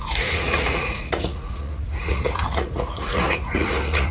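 Crunching bites and chewing of crispy fried chicken, a string of irregular crackly crunches.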